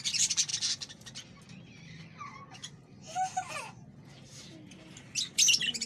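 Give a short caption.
Caged lovebirds chattering in repeated shrill bursts of high chirps and squawks.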